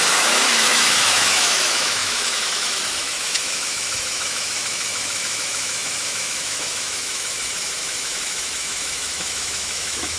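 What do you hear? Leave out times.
Subaru Impreza Sport 1.6i-L's 1.6-litre horizontally opposed four-cylinder engine idling, heard over the open engine bay.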